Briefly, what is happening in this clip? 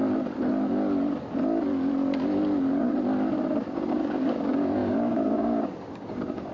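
Small mini bike engine running hard under load, its pitch wavering as the throttle is worked.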